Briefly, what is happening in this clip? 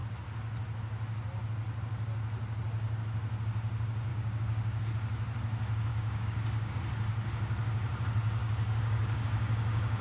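A diesel locomotive hauling a passenger train comes closer, its engine's steady low drone growing louder.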